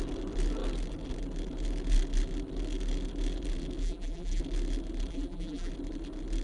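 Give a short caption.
Steady engine drone from a moving road vehicle, with low wind rumble on the camera's microphone and a few short clicks or knocks.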